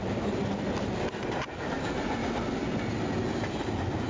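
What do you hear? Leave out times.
Double-stack intermodal freight train's container well cars rolling past at close range, with a steady, continuous sound of wheels on rail.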